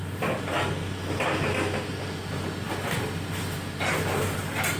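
Plastic front cover of a Panasonic wall-mounted AC indoor unit being handled and lifted back onto the unit, giving a series of short plastic clacks and knocks.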